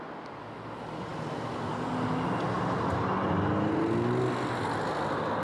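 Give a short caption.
Street traffic: a steady wash of road noise.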